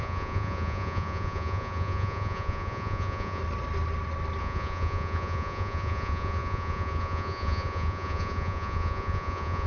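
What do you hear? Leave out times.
A steady low hum with a thin, high whine held at one pitch throughout, and a few faint clicks.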